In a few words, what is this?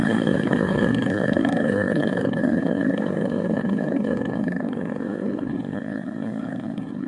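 model aircraft engine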